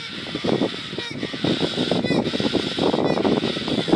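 A group of galahs (rose-breasted cockatoos) calling, a steady stream of short, overlapping calls.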